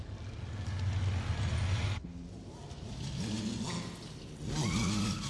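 Kawasaki KZ1000P police motorcycle's air-cooled inline-four engine running, a steady low drone that cuts off suddenly a little over one and a half seconds in. It then revs up and down in repeated swells as the bike climbs a flight of stairs.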